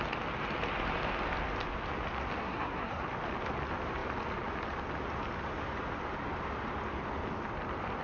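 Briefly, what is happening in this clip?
Heavy rain falling on a city street.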